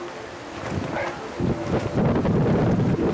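Wind buffeting the camera's microphone, growing stronger about halfway through.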